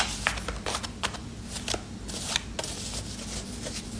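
A deck of MAC (metaphorical associative) cards being shuffled by hand: a quiet run of quick card flicks and slaps, loudest in the first second and thinning out near the end.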